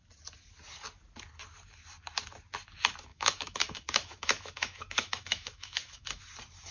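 Pages of a disc-bound paper planner being turned and handled: an irregular run of small clicks and paper rustles as a cardstock-backed sheet is lifted and moved on the plastic discs, busiest in the middle.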